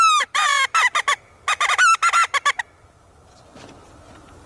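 Coyote-type vocalizing: one loud call that falls in pitch, then rapid runs of short, high yips in two bursts. The calling stops about three seconds in, leaving faint background noise.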